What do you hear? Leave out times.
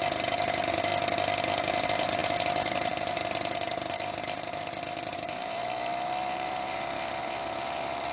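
Engine of a large-scale radio-controlled WW1 biplane model running on the ground.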